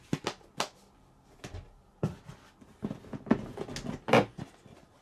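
Plastic DVD cases being handled: a string of sharp clicks and knocks, about eight over a few seconds, with light rustling between.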